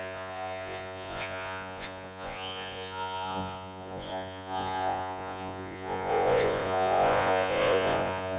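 A handball bouncing on the wooden court floor during play, with spectators and players shouting throughout. The voices swell about six seconds in, and a referee's whistle sounds right at the end for an infringement.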